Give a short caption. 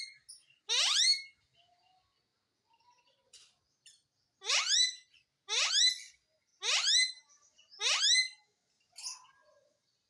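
Ring-necked parrot calling loudly.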